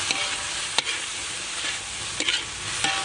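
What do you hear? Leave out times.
Beef, mushrooms and onion sizzling in a hot wok as a spatula stirs and tosses them. Frequent scrapes and knocks of the spatula against the wok come through the steady hiss, some with a brief metallic ring.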